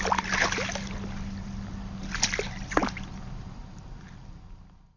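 Water sloshing and splashing in an ice-fishing hole as a released trout swims down out of sight, then a couple of single drips about two and a half and three seconds in as the sound fades away; it cuts to silence near the end.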